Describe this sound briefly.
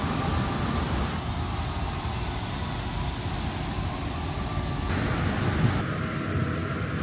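Outdoor street ambience: a steady hum of road traffic.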